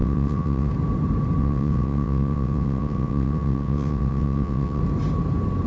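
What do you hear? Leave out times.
Airbus A320 cabin noise by the wing on approach, flaps extended: a steady low rumble of airflow and the CFM56-5A engines.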